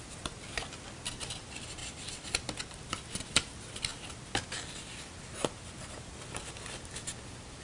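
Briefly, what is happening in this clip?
Cardstock box card handled in the hands: faint, irregular paper rustles and crisp little clicks as the freshly glued layer is held and turned.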